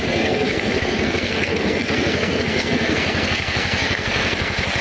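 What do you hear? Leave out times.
Single-cylinder diesel engine of a two-wheel walking tractor (power tiller) running under load in paddy mud, with a steady, rapid chugging.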